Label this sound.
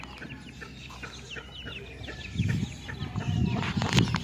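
chicken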